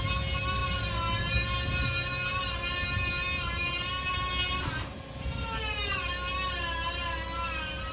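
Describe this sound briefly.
Truck-mounted crane's hydraulics whining over the truck's running engine as the crane lowers a level-crossing signal pole, the pitch sagging and rising as the load changes.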